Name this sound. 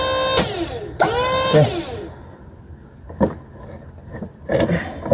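electric motor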